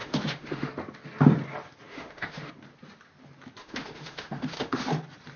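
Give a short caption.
Chocolate Labrador Retriever puppies scrambling over wooden boards and newspaper: an irregular patter of paws and claws with crackling paper, broken by sharper knocks now and then.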